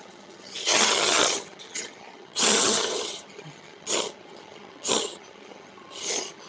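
A person slurping noodles and soup: two long, loud slurps, then a run of short ones about a second apart.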